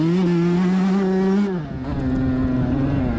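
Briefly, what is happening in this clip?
Stock Yamaha YZ125 single-cylinder two-stroke engine under way, revving up and dropping back again and again as the throttle is worked.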